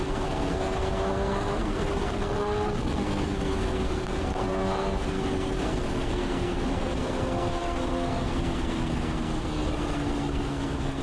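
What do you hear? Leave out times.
Inline-four superbike engine running at steady riding revs under a haze of wind and road noise.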